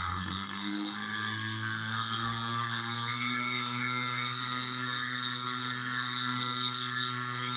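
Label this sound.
RC airplane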